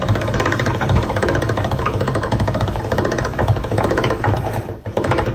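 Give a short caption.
Stainless-steel pasta machine running a sheet of dough through its spaghetti cutter rollers.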